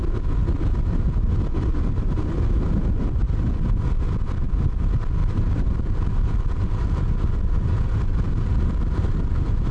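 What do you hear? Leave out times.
Outrigger fishing boat's engine running steadily: a loud, even low rumble with a thin steady whine on top.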